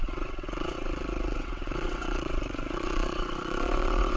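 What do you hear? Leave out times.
KTM SX-F four-stroke dirt bike engine revving up and down as it is ridden hard over a rough trail, with clatter and knocks from the bike over bumps.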